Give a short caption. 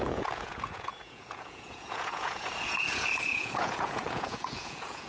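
Wind rushing over the microphone of a camera riding on a moving motorcycle, mixed with road and traffic noise.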